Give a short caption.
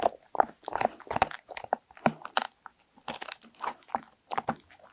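Labrador retriever crunching and chewing a dried shark-cartilage treat close to the microphone: a long run of sharp, irregular crunches with brief pauses between bites.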